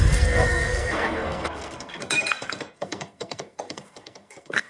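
A sudden loud crash with a horse whinnying over it, the rumble dying away after about two seconds, then a string of scattered knocks.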